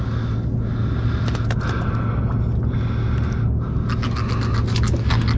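A steady low mechanical hum from the boat, with scattered light clicks and ticks from handling fishing tackle and a small caught bait fish.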